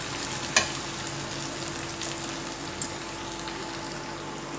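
Diced potatoes and onion sizzling steadily in hot mustard oil in a steel kadai while being stir-fried, with a metal spatula clicking against the pan twice.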